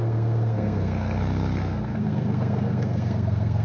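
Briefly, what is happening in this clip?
Straight-piped 3800 V6 exhaust of a Pontiac Grand Prix GT, heard right at the tailpipes.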